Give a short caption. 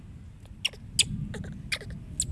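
Baby macaque giving repeated short, high-pitched calls that rise and fall, in runs of two to five, as if calling for its mother.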